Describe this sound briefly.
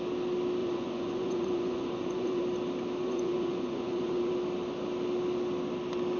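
A small electric motor running steadily, a hum with one constant tone over a haze of moving air.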